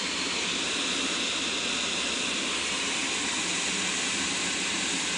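Gas stove burner running under an empty pressure-cooker pan as it heats: a steady, even rushing hiss that starts abruptly and holds unchanged.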